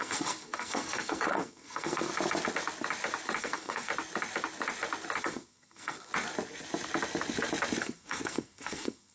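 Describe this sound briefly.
Hobby RC servo motors whirring in short bursts as the transmitter stick is moved.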